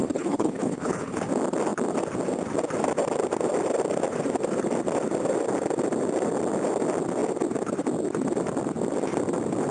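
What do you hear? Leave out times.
Steady wind buffeting the microphone, over choppy, wind-rippled lake water.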